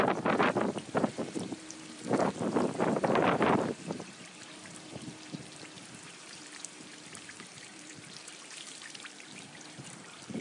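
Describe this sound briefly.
Rainwater trickling and running over the ground under falling rain, a steady watery hiss.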